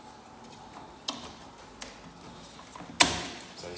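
Light clicks from metal drawer sides being handled, then one sharp click with a dull knock about three seconds in as a drawer side locks onto the drawer front.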